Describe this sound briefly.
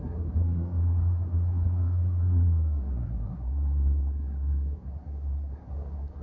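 Low, uneven rumble of wind buffeting the microphone, swelling and easing.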